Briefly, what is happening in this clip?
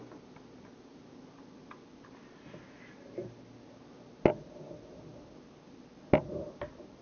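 Clicks and knocks from handling a Saiga AK-47 rifle fitted with a red dot sight and a rail-mounted laser.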